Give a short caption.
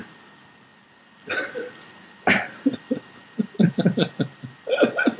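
A person coughing and clearing their throat in short separate bursts.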